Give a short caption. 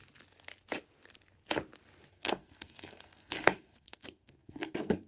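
Glossy slime mixed with foam beads being squished and stretched by hand, giving irregular wet crackles, sharp pops and crunchy crinkling.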